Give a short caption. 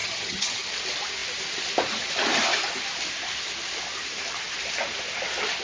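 Small waterfall: a steady rush of water running and trickling over rock.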